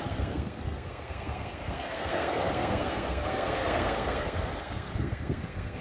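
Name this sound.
ocean waves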